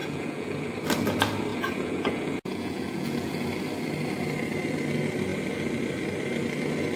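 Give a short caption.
A blade knocks and clicks against a wooden board as an eel is cut into pieces.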